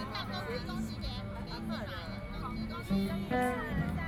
Taipei EXPO Park - Taiwan rock band Fair
27 October 2012, 16:37